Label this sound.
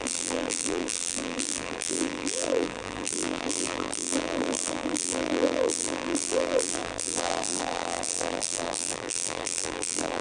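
spray can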